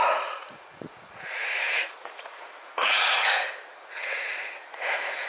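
Heavy, rhythmic breathing of a person climbing a steep hillside on foot, about five loud breaths in and out roughly a second apart.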